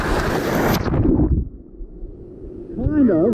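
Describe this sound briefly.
Breaking surf, a wave's whitewater rushing and churning loudly around a microphone held at water level.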